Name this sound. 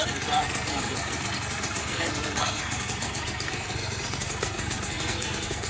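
motorcycle engine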